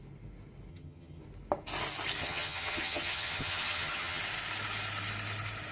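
Wet ground onion, tomato, ginger and garlic paste hitting hot oil in a pan: after a sharp click it starts sizzling suddenly about two seconds in, a loud hiss that slowly dies down as the paste is scraped in.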